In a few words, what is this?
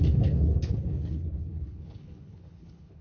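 water tap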